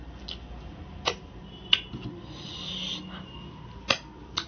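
Mouth sounds of fingers being licked and sucked clean after eating by hand: four sharp wet lip smacks, with a soft sucking hiss between the second and third.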